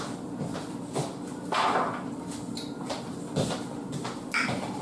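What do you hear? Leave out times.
Scattered light knocks and clunks of a small hookah being fetched and handled.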